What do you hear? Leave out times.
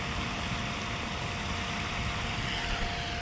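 Wind buffeting the microphone in a steady low rumble, under a faint steady hum.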